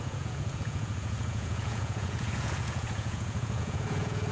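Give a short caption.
ATV engines running at low speed as the quads wade through a shallow creek, a steady low hum.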